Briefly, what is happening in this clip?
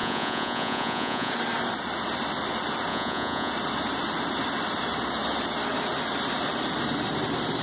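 MultiCam 3000 Series CNC router and its dust-collection hose running: a steady machine noise with a low hum.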